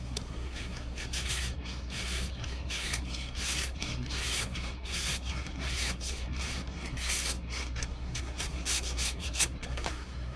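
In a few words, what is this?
knife carving wood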